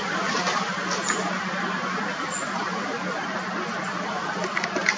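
Steady outdoor background hiss with a low hum under it, and a few faint, short, high chirps. Several sharp clicks come near the end.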